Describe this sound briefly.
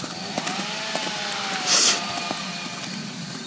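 A horse cantering on a dirt arena, its hoofbeats falling as faint, irregular thuds.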